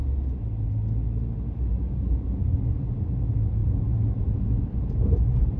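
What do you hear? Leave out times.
Road and engine rumble of a car driving, heard from inside the cabin.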